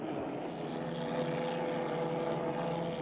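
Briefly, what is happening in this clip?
Vintage inboard racing hydroplane engines running continuously, their pitch wavering and gliding up and down as the revs change, with more than one engine at times.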